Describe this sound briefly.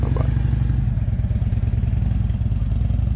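2012 Harley-Davidson Street Glide's V-twin engine running at a steady idle beat, sounding healthy.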